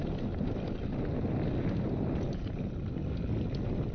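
Downhill mountain bike rolling fast over a dirt trail, heard through a bike-borne camera: a loud steady low rumble of wind on the microphone and tyres on dirt, with scattered small clicks and rattles from gravel and the bike.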